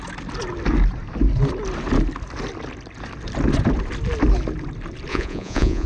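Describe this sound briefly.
Pool water splashing and lapping against a boogie board right at the camera, with irregular low thumps as the water slaps the board.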